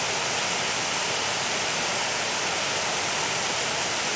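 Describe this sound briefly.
Shallow river water flowing over a gravel bed, a steady, even rushing babble.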